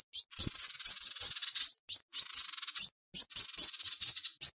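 Bird-lure recording of sunbird calls: shrill, rapid chips and twitters in quick bursts, broken off by sudden short gaps.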